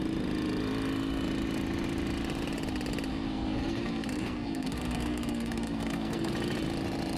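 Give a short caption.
Two-stroke motorcycle engines running on the move.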